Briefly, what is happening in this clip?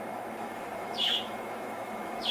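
A bird chirping.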